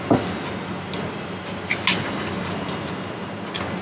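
Computer mouse clicks: one sharp click just after the start and a softer one about two seconds in, over a faint steady background hiss.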